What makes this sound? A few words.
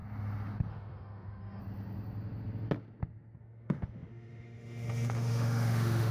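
fireworks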